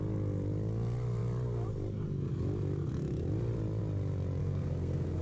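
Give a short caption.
Small off-road engines running together, a pit bike's single-cylinder four-stroke close by along with dirt bike and ATV engines, the pitch wavering up and down.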